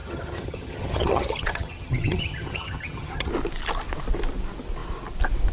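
Scattered small clicks and knocks from handling a baitcasting rod and reel in a small boat, with a short chirping bird call about two seconds in.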